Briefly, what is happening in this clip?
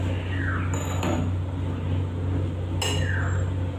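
Steel fork clinking and tapping against a bowl while spice powder is worked into curd: a few sharp clinks.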